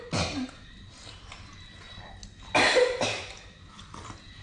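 A person coughing: a cough right at the start and another, loud one about three seconds in.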